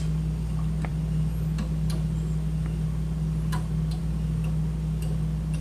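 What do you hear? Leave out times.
A steady low hum with faint, sparse clicks at irregular intervals, about ten of them.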